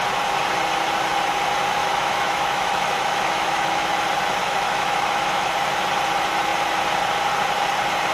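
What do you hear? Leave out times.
Variable-speed Series 1 Bridgeport knee mill running.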